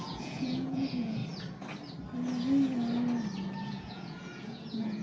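Doves cooing in low, drawn-out, wavering notes, several times over, with small birds chirping high and quick in the background. Hands are swishing berries in a bucket of water.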